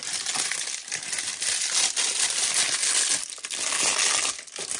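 White wrapping paper crumpling and crinkling in the hands, with a couple of short lulls.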